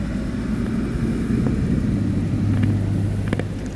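A pickup truck passing on a road, a low rumble that swells about two to two and a half seconds in and then eases off. A couple of sharp clicks come near the end.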